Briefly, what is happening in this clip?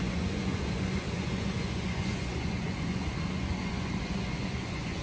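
Steady vehicle noise: a low rumbling hum under an even hiss, with a faint high tone.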